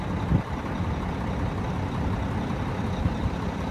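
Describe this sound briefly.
Heavy truck's diesel engine idling steadily, a low even rumble.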